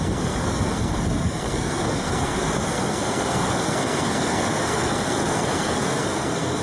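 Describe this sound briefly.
Fukube-Ootaki, an 86 m straight-drop waterfall at full flow, roaring as a heavy, steady rush of falling water.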